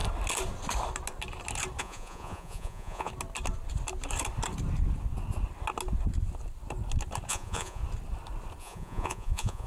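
Gunshots from a competitor firing on a 3-gun stage, heard at some distance: single sharp reports at irregular intervals of a second or two, the loudest about half a second in. Smaller clicks and rattles come in between.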